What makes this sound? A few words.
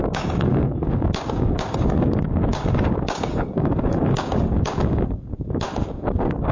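gunshot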